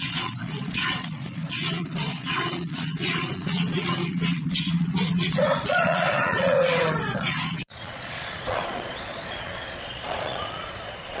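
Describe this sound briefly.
Hand milking of a cow.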